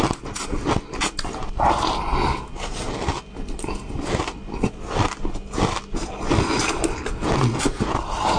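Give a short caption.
Crushed ice being bitten and chewed: dense, crisp crunching and crackling in quick irregular strokes.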